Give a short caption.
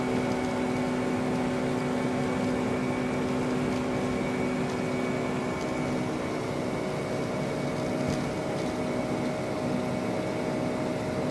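Boeing 757 cabin noise during takeoff and initial climb.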